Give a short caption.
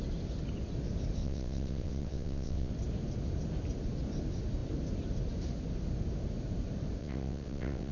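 Steady low rumble of wind buffeting an outdoor camera microphone, with a few faint high ticks and calls above it.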